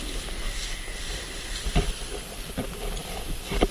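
Wind rumbling on the microphone over the rustle of a parachute canopy's nylon being gathered up by hand, with a couple of short knocks about halfway through and near the end.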